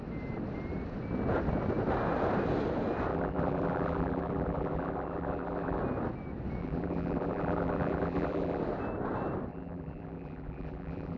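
Wind rushing and gusting over the microphone of a paraglider pilot in flight. Through it, a paragliding variometer beeps rapidly, its pitch drifting up and down with the climb rate, the sign of the glider climbing in lift.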